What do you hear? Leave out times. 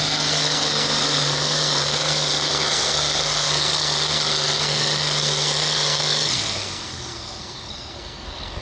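John Deere 6030 pulling tractor's turbocharged diesel running wide open under load as it drags the sled.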